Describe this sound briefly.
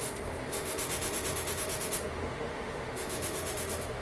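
Hand nail file rasping back and forth across a fingernail, in spells of quick scratchy strokes with a few longer runs of filing.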